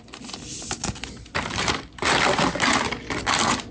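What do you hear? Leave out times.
Trading cards and a foil booster-pack wrapper being handled: crinkling and rustling in irregular bursts, with a few sharp clicks.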